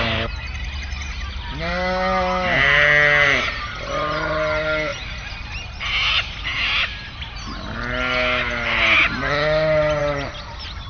Feeding Time, Littlehampton, South Australia - Feeding Time - Suffolk Sheep
Suffolk sheep being fed on lucerne hay. The squawking birds in the background are Sulphur Crested Cockatoos. (other birds include plover, magpie, currawong, various parrots and the neighbours chickens)
Recorded with Rode NT4 (in a Rode Blimp) straight into a Sound Devices 702. No post production other than trimming and volume envelope.